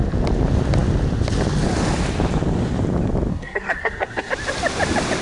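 Wind buffeting the microphone with a loud, even rumble; a little over halfway through it eases and a run of short, high, wavering calls follows.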